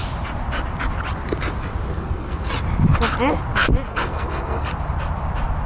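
A dog panting close to the microphone, in quick repeated breaths, with louder moments about halfway through.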